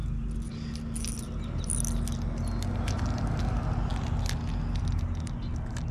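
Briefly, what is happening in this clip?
Small metallic clicks and jingles, irregular and scattered, as a popper lure's treble hooks and split rings knock together while being worked out of a largemouth bass's mouth by hand. A steady low hum runs underneath.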